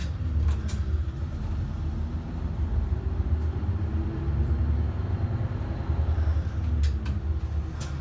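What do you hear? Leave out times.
City route bus heard from inside the cabin: the engine runs with a steady low rumble while the bus drives and slows in traffic.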